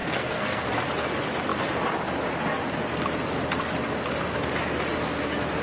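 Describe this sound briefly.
Liebherr 974 and Hitachi 870 high-reach demolition excavators working: diesel engines running steadily under a continuous crackle and patter of broken concrete falling as the top of a concrete tower block is crushed.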